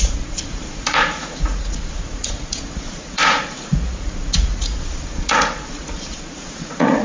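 Small plastic clicks and knocks from a Dosatron D9 dosing pump's lower valves being turned a quarter turn out of the plastic valve holder, pulled free and set down on a wooden table. About six separate clicks, spread out, with a couple of close ones near the end.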